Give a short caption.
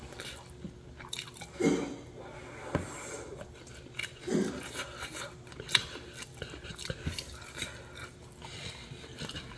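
Close-up chewing of soft noodles and vegetables, with scattered sharp clicks and scrapes of a fork on the plate.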